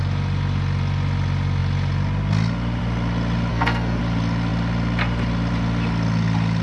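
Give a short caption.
John Deere mini excavator's diesel engine running, its speed stepping up and down a few times.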